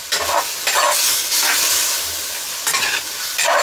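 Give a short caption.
A spoon stirring and scraping in a clay cazuela over a wood fire, in irregular strokes, over the steady sizzle of food frying in the pot.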